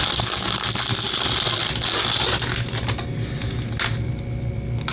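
Small clear plastic parts bag crinkling as a wire harness is pulled out of it. The crinkling dies down about three seconds in, and two light clicks follow near the end.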